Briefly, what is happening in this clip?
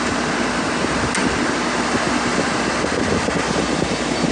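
Emerson Quiet Kool 7000 BTU window air conditioner running steadily, its fan blowing over the hum of its rotary compressor.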